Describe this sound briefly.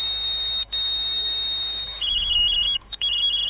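Shortwave radio hiss with a steady high whistle from a carrier.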